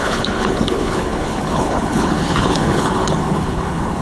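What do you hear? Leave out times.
Steady wind rumble on the microphone.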